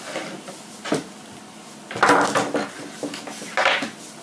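Pliers and small parts of a scale model truck kit clicking and knocking against each other and the workbench. There are three sharp knocks, the loudest a short clatter about two seconds in.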